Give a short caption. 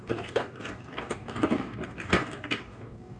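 Rustling, scraping and clicking from a phone being handled and moved about close to its microphone.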